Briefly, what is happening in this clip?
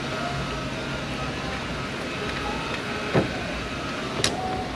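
Steady background hum of a repair shop.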